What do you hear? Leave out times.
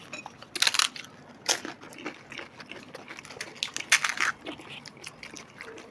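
Pani puri being eaten: crisp hollow puri shells crunching as they are bitten, with wet slurping of the spiced pani water and chewing, in irregular bursts.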